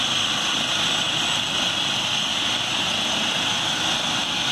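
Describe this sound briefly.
Light turbine helicopter with a fenestron tail rotor running on the ground: a loud, steady turbine whine over rotor noise.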